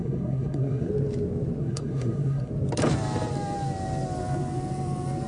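A car's electric power window motor whines steadily for about two and a half seconds, starting a little past halfway with a clunk and stopping with another, over the low hum of the idling car.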